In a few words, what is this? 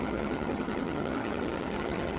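steam locomotive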